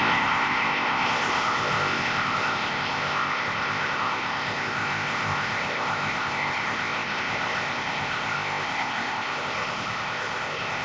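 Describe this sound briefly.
Siphon-feed air spray gun hissing steadily as it sprays paint, over the constant drone of spray-booth machinery.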